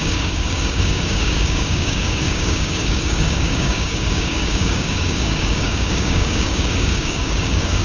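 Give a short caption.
Compressed-air paint spray gun hissing steadily as car paint is sprayed, over a steady low rumble.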